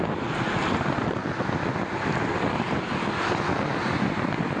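Road traffic passing close by in the next lane, heard through steady wind rushing over the microphone of a moving bicycle's camera, with swells as cars go by about a second in and again past the middle.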